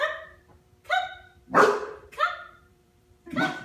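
A dog barking: about five short, separate barks, spaced unevenly across the few seconds.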